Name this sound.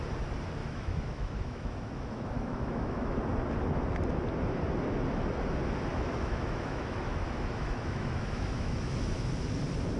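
ocean waves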